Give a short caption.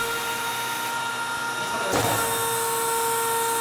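Automatic coil-taping machine running while it wraps insulation tape onto high-voltage coil bars. It makes a steady whine, with a few sharp clicks and a high hiss that comes and goes.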